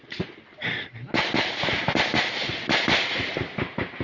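Small-arms gunfire: a rapid, irregular run of sharp cracks, densest in the middle of the stretch.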